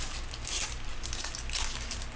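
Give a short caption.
Baseball cards handled.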